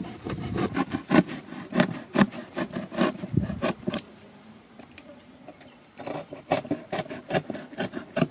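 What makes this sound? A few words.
cardboard cutting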